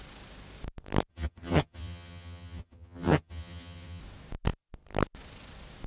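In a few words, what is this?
videotape noise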